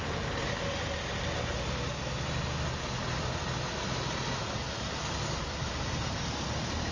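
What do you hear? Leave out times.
Heavy trucks' diesel engines running as the trucks drive past one after another, with tyres hissing on a wet road.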